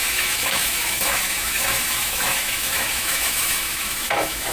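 Stuffed green capsicums sizzling in hot oil in a kadhai while the pan is tossed by its handle to turn them, the peppers shifting against the pan with small knocks. A sharp metal knock about four seconds in is the loudest moment, as the kadhai meets the gas burner.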